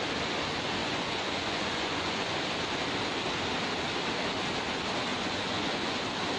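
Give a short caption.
Heavy rain in a steady, dense hiss, with water pouring off the edges of tiled roofs.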